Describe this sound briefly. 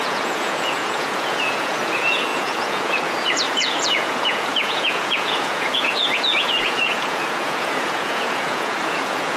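Steady rush of a waterfall and its rocky stream cascade.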